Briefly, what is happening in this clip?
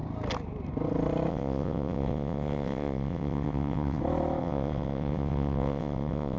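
Dirt bike engine running under way, revving up and down again and again as the rider rolls on and off the throttle.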